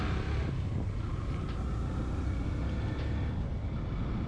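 Motorcycle riding along at steady speed: the engine runs evenly, with a faint steady whine, under heavy wind rumble on the microphone.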